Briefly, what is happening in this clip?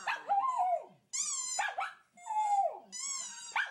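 Dog howling in a run of warbling, yodel-like calls that slide up and down in pitch, broken by short pauses.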